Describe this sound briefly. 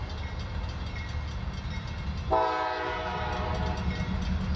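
Approaching diesel freight locomotive sounding its multi-note horn in the long-long-short-long pattern that signals a grade crossing. A low rumble of engine and wheels grows steadily louder underneath.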